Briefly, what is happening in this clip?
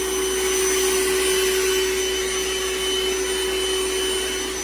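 Trifo Ollie robot vacuum running in cleaning mode: a steady whirring hum from its suction fan, with one constant tone.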